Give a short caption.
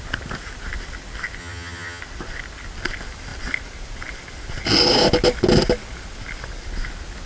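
Footsteps and handling noise from a camera carried on a walk: soft patter of steps on the lane.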